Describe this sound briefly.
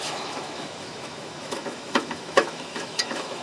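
Screwdriver working a small ground screw loose from a smoker's sheet-metal control housing: a scattering of small, irregular clicks and ticks.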